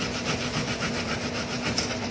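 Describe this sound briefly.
Fresh ginger root being rubbed back and forth on a grater in rapid, even scraping strokes, with a few brief pauses.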